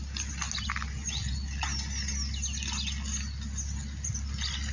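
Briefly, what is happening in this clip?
Small birds chirping faintly in the background, many short rising and falling calls.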